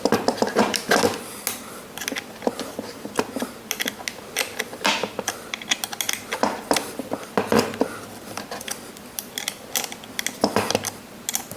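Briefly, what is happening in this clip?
Irregular small clicks, taps and scrapes of hand tools and metal parts being handled on a wooden workbench: an Allen key, screws and the chainsaw bracket being fitted to a cordless angle grinder.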